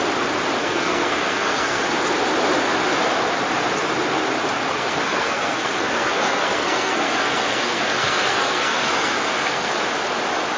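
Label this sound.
ocean waves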